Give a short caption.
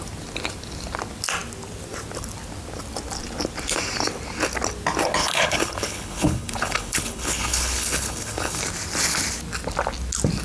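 A person chewing a mouthful of sushi roll.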